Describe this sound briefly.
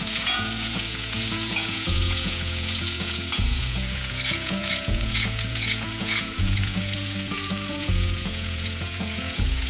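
Onions and green beans sizzling in hot oil in an enamelled cast-iron pot while being stir-fried, a wooden spoon scraping and stirring through them with small clicks and knocks.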